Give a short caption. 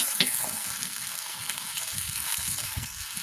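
Sliced onions frying in oil in a kazan: a steady sizzle with crackling.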